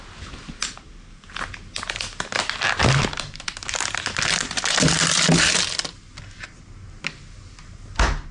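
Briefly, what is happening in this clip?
Crinkling and rustling of things being handled, with scattered clicks and a few sharp knocks.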